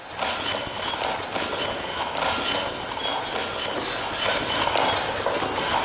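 Breaking glass with glass beads clattering and tinkling: a dense, irregular run of small clicks with brief high pings, growing a little louder toward the end.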